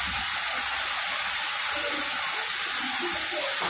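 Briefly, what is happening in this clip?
Boondi frying: drops of gram-flour batter falling through a slotted ladle into hot oil and sizzling steadily in the pan, with light crackling.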